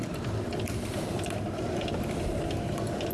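Hand-cranked pasta machine being turned, its gears and rollers giving a quiet, irregular clicking as a sheet of egg pasta dough is rolled thinner at setting four. One sharper click comes about a third of the way in.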